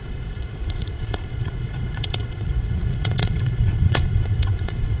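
Campfire crackling faintly, with a few scattered sharp pops over a low steady rumble.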